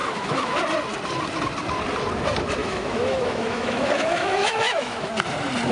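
Radio-controlled racing boats' small engines running at high revs, their pitch wavering up and down as the boats speed past and turn on the water.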